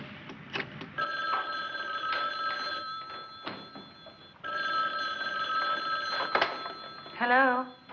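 A telephone bell ringing twice, each ring about two seconds long with a short pause between them. A few sharp clicks come just before the first ring.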